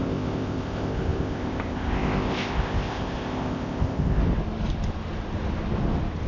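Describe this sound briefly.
Wind buffeting the microphone over breaking surf, with the steady hum of a fast boat's outboard motor going past, its pitch dropping as it moves away.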